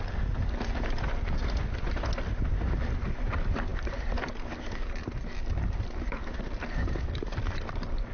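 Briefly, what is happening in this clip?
Mountain bike ridden fast over dusty, rocky singletrack, heard from a handlebar-mounted camera: tyres rolling over dirt and stones, and the bike rattling and clattering with frequent sharp knocks over the bumps. Wind buffets the microphone with a constant low rumble.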